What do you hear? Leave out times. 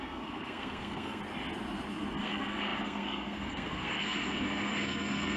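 A De Havilland Dash 8 Q400 twin-turboprop airliner flying past on landing approach.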